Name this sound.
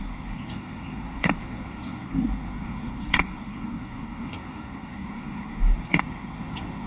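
computer mouse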